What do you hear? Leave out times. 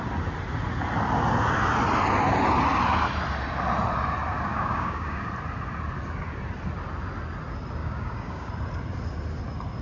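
Road traffic: a steady low rumble with vehicles passing on the roadway alongside.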